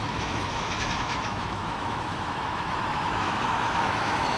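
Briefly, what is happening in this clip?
Freight train cars rolling past, their steel wheels clicking steadily over the rail joints with a heavy rumble.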